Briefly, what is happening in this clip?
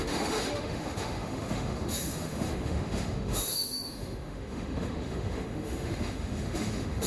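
Departing locomotive-hauled passenger train's carriages rolling slowly past over points, with a low rumble. Wheels squeal thinly now and then on the curving track, and there are a few sharp clacks over the rail joints and crossings.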